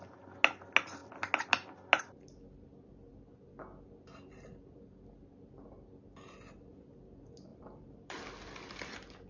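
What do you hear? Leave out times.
Metal spoon clinking and scraping against a stainless steel mixing bowl while stirring and serving a bean salad.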